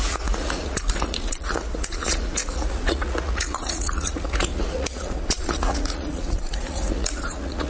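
Close-miked crunching and chewing of a crunchy candy bitten off a stick, with many sharp, irregular crunches.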